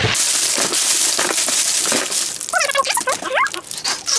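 Plastic-bagged squishy toys crinkling and rustling as they are tossed and handled by the handful, with a few short squeaks about three seconds in and again near the end.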